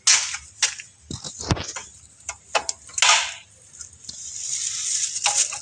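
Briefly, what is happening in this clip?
Clear plastic bag crinkling and rustling as it is wrapped around a spin-on engine oil filter being unscrewed by hand, with scattered small clicks and taps.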